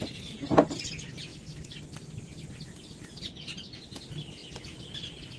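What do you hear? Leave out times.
Small birds chirping and calling on and off.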